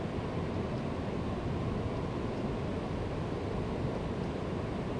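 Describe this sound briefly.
Rushing water from a river and waterfall running high after heavy rain, a loud steady roar.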